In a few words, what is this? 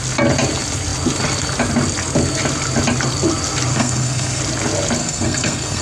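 frying pan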